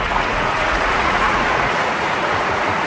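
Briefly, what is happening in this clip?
Large audience applauding steadily.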